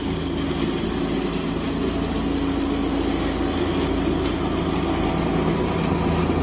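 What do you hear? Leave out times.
Amazone Profihopper ride-on mower-collector running steadily at work, picking up frozen leaves from frosty grass.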